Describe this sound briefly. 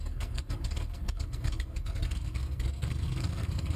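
Mega truck's engine under load during a sled pull, heard as a heavy, muffled rumble with wind buffeting through a camera mounted on the hood.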